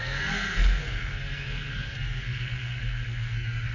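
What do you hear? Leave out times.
Polaris SKS 700 snowmobile's two-stroke twin engine revving up and down again and again under the throttle, the pitch rising and falling many times.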